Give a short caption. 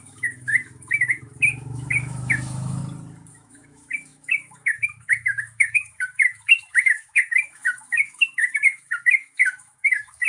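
Yellow-vented bulbul singing: quick runs of short chattering notes, phrase after phrase.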